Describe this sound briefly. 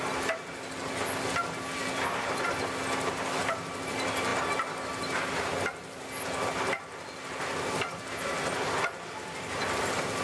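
Planer mill lumber line running: a steady machinery hum with a faint higher whine, under frequent irregular wooden clacks and knocks as boards move along and drop onto chain conveyors.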